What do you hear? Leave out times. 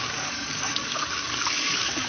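Water running from a tap into a sink basin.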